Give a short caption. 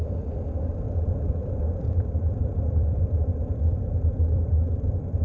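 Steady wind rumble on a bicycle-mounted action camera's microphone, mixed with tyre and road noise as the bike rolls along, with a few faint ticks.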